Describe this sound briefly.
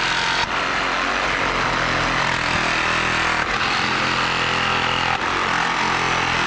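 DeWalt 20-volt cordless reciprocating saw with a Diablo carbide demolition blade running steadily as it saws through a wooden deck board full of deck screws. The blade has already made a couple hundred screw cuts.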